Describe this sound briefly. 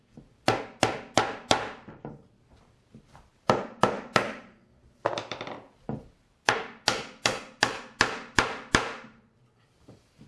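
Hammer blows driving the legs and stretchers of a hardwood Windsor chair home into their sockets. The blows come in quick bursts of several strikes, with short pauses between the bursts.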